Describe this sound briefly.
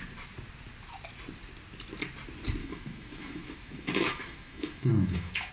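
Close mouth sounds of a man chewing a bite of grilled pork neck with tzatziki.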